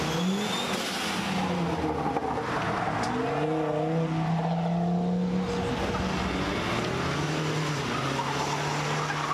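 A car engine revving hard as the car accelerates away, its pitch climbing and dropping several times with gear changes, then running steadier.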